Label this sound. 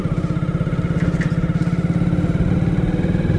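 motorcycle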